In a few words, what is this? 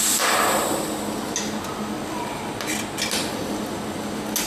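TIG welder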